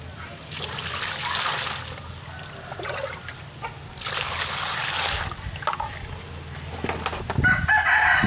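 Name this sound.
rooster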